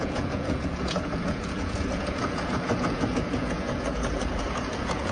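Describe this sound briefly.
Model railway freight train, a black model tank locomotive pulling a tank wagon and coal wagons, running along the track: a small electric motor hum with irregular clicking from the wheels on the rails, getting louder as the train approaches.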